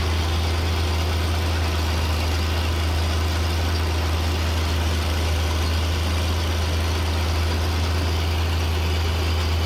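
Caterpillar D6 crawler tractor's diesel engine running steadily while pulling a plow, a loud, even, low drone heard from on board the machine. The sound breaks off for an instant just after the start.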